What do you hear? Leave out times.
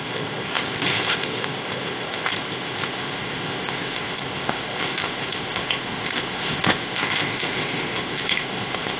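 Beyblade spinning-top parts, a metal fusion wheel and plastic pieces, clicking and clinking as they are handled and fitted together.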